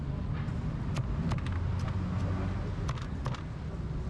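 Steady low engine rumble of road traffic running close by, with scattered sharp knocks of a cleaver on a chopping block.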